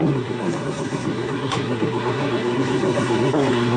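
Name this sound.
nail gun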